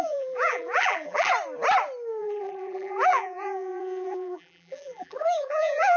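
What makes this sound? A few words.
dog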